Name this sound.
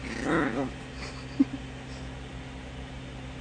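dog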